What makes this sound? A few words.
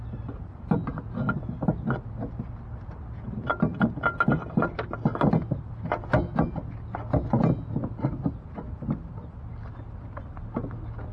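engine mount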